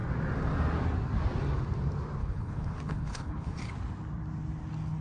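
A knife cutting through a sardine on a rock for bait, with a few short clicks and scrapes around the middle, over a steady low rumble.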